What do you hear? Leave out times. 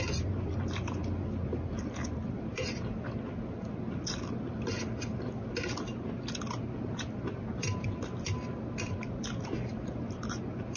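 A person chewing broccoli close to the microphone: irregular wet mouth clicks and chewing noises.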